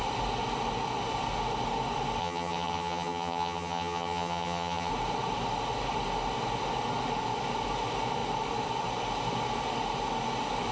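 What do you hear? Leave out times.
T-45 Goshawk's Rolls-Royce Adour turbofan and airflow running steadily in flight, with a constant high tone over the rush.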